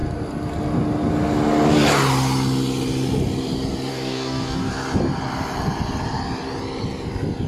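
A motor vehicle passing close by on the road, its engine hum dropping in pitch as it goes past about one and a half seconds in.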